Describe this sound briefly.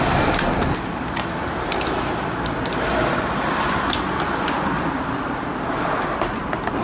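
Steady background rumble with a few sharp plastic clicks and knocks as a Makita lithium-ion battery and its hard tool case are handled.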